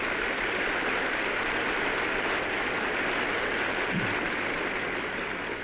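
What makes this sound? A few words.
applause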